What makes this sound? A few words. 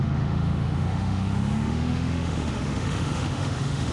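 off-road engine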